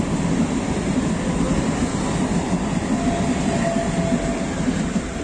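Mumbai suburban local electric multiple-unit train running past on the adjacent track: a steady rumble of wheels and carriages. A faint whine comes in briefly about two and a half seconds in.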